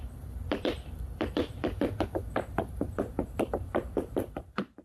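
Tap shoes' metal taps striking a thin wooden board: a quick, uneven run of sharp clicks, about five a second, that stops abruptly near the end.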